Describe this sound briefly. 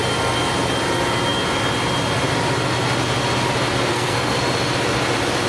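Two F40 diesel locomotives drumming as they roll slowly past close by, steadily growing louder, with a high whine that wavers in pitch.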